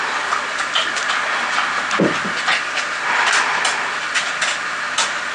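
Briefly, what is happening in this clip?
Irregular light clicks and taps of a dog moving about on garden paving stones.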